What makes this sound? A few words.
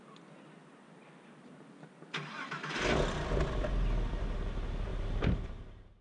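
car engine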